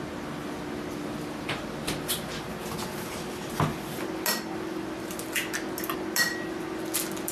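Eggs being cracked into a drinking glass on a wooden table: about a dozen sharp clinks and knocks of glass and shell, a few ringing briefly, the loudest about three and a half seconds in, over a steady low hum.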